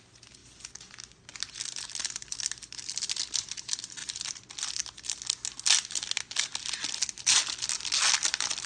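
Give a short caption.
Shiny foil wrapper of a 1992 Pro Set football card pack crinkling and tearing as it is opened by hand.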